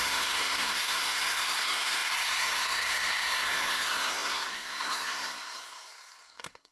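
Electric drill boring a hole through a wooden beam for an LED bezel. The motor's whine drops in pitch between about two and a half and three and a half seconds in, then the sound fades away over the next two seconds. A single sharp click follows.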